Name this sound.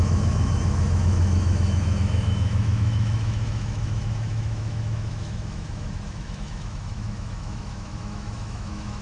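freight train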